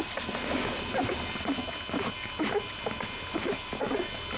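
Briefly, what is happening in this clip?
Newborn miniature Labradoodle puppies suckling.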